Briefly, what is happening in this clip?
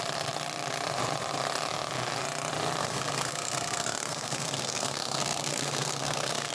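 Several small go-kart engines running, some idling and some driving around the track.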